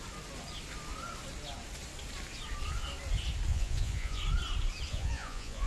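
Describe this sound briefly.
Small birds chirping and calling over and over, with short quick notes and little warbled glides.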